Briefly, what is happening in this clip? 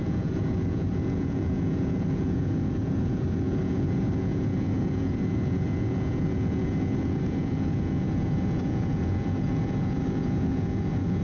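Boeing 767's General Electric CF6 turbofan engines heard loudly from inside the cabin just ahead of the engine.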